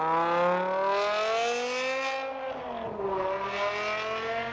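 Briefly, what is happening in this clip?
A car engine accelerating hard.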